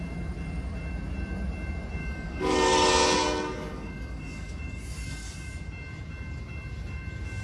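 CN intermodal freight train rumbling past a grade crossing, its locomotives and then double-stack container cars going by. About two and a half seconds in, a train horn sounds once for about a second, over the steady ringing of the crossing signals.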